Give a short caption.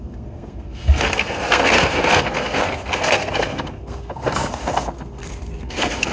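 Brown paper shopping bags rustling and crinkling as they are opened, filled and handled, in a run of short, irregular crackly bursts.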